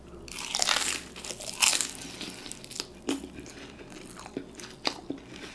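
Biting into a crispy beer-battered onion ring: a loud crunch about a second in and another just before two seconds, then chewing with scattered crisp crackles.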